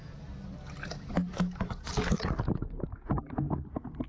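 A freshly caught walleye splashing and slapping the water of an ice-fishing hole as it is released. A loud burst of splashes starts about a second in, and smaller splashes follow, tapering off toward the end.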